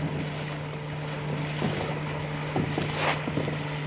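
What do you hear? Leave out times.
A steady low hum with a few higher overtones.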